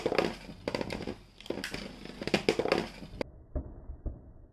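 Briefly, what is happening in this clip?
Homemade cardboard Beyblade tops spinning in a plastic bowl: a steady scraping rattle with many sharp clacks as they knock together and against the bowl.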